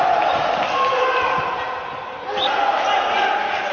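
Futsal ball being kicked and bouncing on a sports-hall court, in short knocks under a steady din of crowd voices and shouting in the hall. A short rising squeak cuts in a little after the middle.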